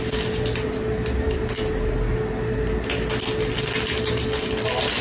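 Paper gelatin-powder sachet crinkling and being tapped as the powder is shaken out over a pan of hot water: light, irregular clicks that come thicker near the end. A steady hum sits underneath.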